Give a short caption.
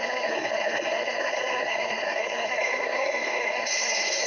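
Steady idling truck-engine sound.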